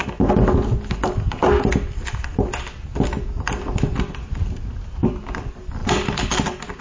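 Hinged lid cut into a plastic 55-gallon drum being shut and handled: a sharp plastic knock at the start, then scattered clicks and knocks of the lid and its metal hinges.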